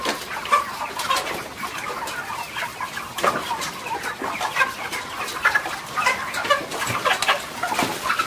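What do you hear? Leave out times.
A large flock of Ross 308 broiler chickens, at market size of about six weeks old, clucking and chattering continuously in many overlapping voices.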